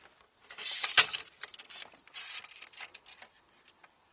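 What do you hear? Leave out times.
A camper-van awning's metal support leg being unclipped and pulled down.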